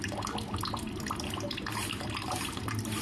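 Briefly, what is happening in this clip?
Steady running water, trickling and splashing with many small drips.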